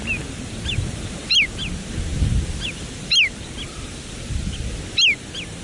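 Recorded flight call of a wader: a single sharp, metallic 'tchut' note, falling in pitch, given three times about two seconds apart. Fainter, shorter calls of other birds and a low background rumble sit beneath it.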